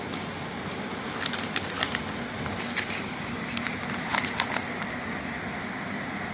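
Paper rustling with a few short clicks as a notebook is handled and laid open over a textbook, in two short clusters about one and a half seconds in and again after four seconds, over a steady background hum.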